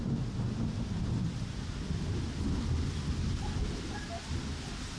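Thunder rumbling on for several seconds, loudest about the first second, over the steady hiss of rain.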